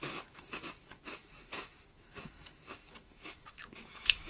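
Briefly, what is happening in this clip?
A person chewing puffed burdock-root rice crackers.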